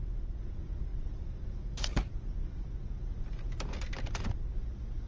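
A low steady rumble with a single sharp crack about two seconds in, then a quick run of several clicks about a second later.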